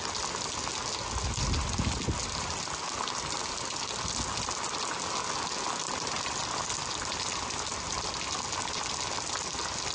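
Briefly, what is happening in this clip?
Heavy rain falling steadily, with a constant rush of gushing water and dense patter.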